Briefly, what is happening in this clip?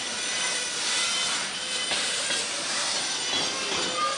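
Freight cars of a local train rolling past, their steel wheels clicking over rail joints, with brief high wheel squeals now and then.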